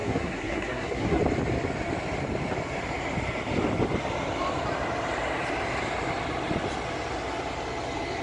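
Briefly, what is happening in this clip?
Wind buffeting the microphone on the open deck of a cruise ship under way.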